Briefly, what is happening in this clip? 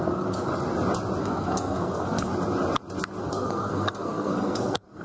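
Freight train moving along the track: a diesel locomotive running steadily under the rumble of freight cars rolling on the rails.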